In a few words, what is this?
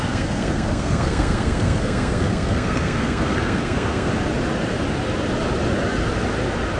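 surf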